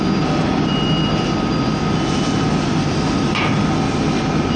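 Steady background hum with a few faint steady tones, and one small sharp click about three and a half seconds in as a blade and a short piece of ink tubing are handled.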